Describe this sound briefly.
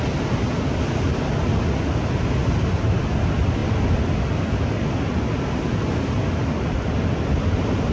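Steady rush of ocean waves breaking, mixed with wind noise on the microphone.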